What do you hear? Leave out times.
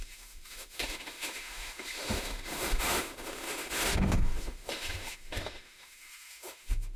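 Velcro (hook-and-loop) being pulled apart.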